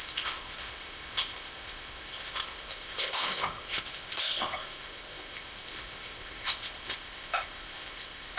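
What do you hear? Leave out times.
Cauliflower fritters frying in oil in a pan, a steady crackling sizzle with scattered pops.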